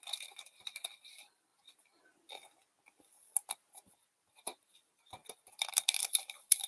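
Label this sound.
foil wrapper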